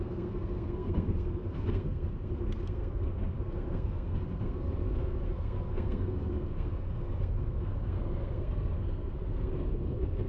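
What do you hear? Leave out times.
Steady wind rush on a GoPro's microphone from a moving bicycle, with a steady low hum underneath.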